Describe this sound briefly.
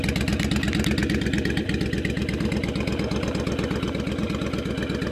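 2010 Honda Stateline's V-twin idling through Samson Warlord II Slasher pipes with the baffles in, a deep, throaty note.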